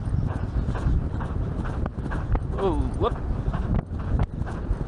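Galloping horse's hoofbeats on turf, heard from the saddle, over a loud low rumble of wind and movement. About halfway through, a short voiced call falls and then rises in pitch, typical of a rider urging the horse on.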